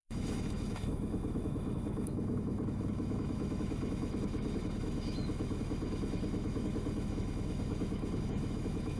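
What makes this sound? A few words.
vehicle engine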